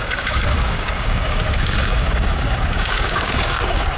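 Pompong boat's diesel engine running slowly with a steady, knocking chug while the wooden boat is manoeuvred into its berth.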